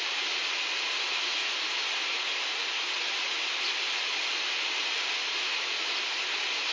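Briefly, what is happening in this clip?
JR Freight EF210 electric locomotive approaching slowly at the head of a freight train. It makes a steady rushing running noise that grows slightly louder.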